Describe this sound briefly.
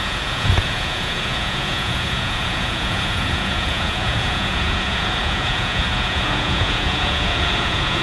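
Machinery in a container ship's engine room running with a steady din.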